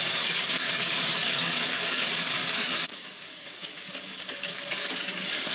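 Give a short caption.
A whole fish frying in oil in a skillet: a steady loud sizzle with scattered crackles.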